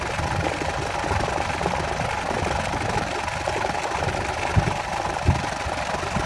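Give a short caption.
Janome Secio 8200 sewing machine running fast, stitching a zigzag satin stitch for free-hand embroidery.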